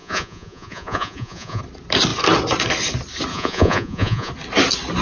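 A thin-covered picture book being opened and its pages turned: soft paper rustles and handling noises, with one light knock a little after the middle.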